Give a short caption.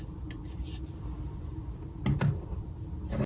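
Hard plastic Mr. Potato Head parts clicking and knocking as they are pulled out of and pushed into the plastic potato body and set down on a table: scattered light taps with a few louder knocks, over a faint steady hum.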